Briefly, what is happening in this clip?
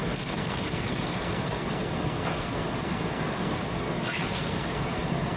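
Lead foil crinkling as it is rolled between the fingertips onto a hook, in four short crackly bursts over a steady low room hum.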